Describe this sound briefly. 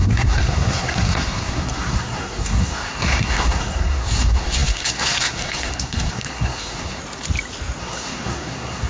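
Water sloshing and trickling as raw pork rib pieces are rinsed by hand in a pan of water, with a few short knocks of cookware and utensils.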